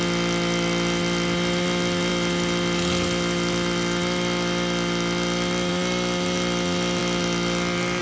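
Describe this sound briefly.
Mitsubishi TL261 26cc two-stroke brush cutter engine running at high throttle with a steady high-pitched whine.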